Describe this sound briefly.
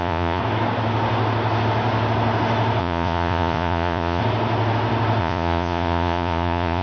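Class 55 Deltic diesel locomotive's twin Napier Deltic two-stroke engines running as it draws slowly into the platform. A steady drone that grows gradually louder as the locomotive comes closer.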